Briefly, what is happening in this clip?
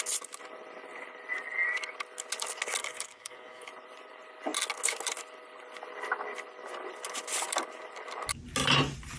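Sped-up light clicks and taps of a pencil and grey book board being handled on a cutting mat, over a faint steady hum.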